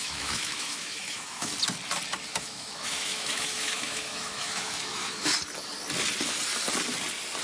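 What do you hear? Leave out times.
Shop vacuum running, its hose nozzle sucking rust flakes, grit and debris off a rusted car floor pan, with a steady motor hum and many small rattling clicks as pieces go up the hose.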